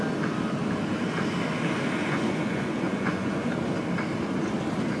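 Steady running noise of a moving train heard from inside the carriage, with faint regular clicking of the wheels over the rails.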